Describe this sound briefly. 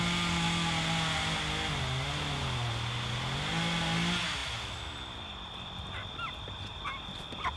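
A small motor running, its pitch rising and falling again and again.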